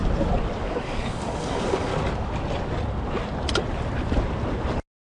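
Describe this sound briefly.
Wind buffeting the microphone over water lapping around a small boat on open sea.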